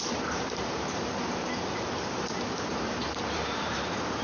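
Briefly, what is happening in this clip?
A few faint, scattered clicks of a metal bipod rail-mount adapter being handled and worked in the hands.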